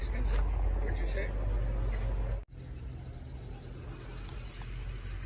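Outdoor background of people talking at a distance over a steady low rumble. The sound drops off sharply at an abrupt cut about two and a half seconds in, after which the rumble carries on more quietly.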